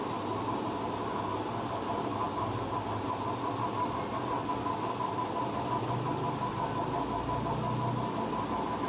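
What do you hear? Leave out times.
Steady mechanical hum and running noise.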